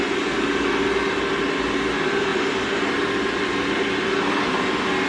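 Xiaomi X10+ robot vacuum-mop running steadily in vacuum-and-mop mode: an even motor and suction-fan hum with a few steady tones.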